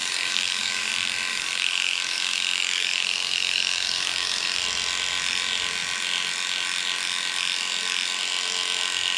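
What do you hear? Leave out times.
Cordless electric dog clipper running steadily, a high even hum as it cuts through matted fur.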